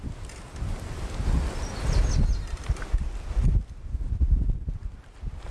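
Wind buffeting the microphone of a handheld camera, an irregular low rumble with bumps and rustling as the camera is moved about.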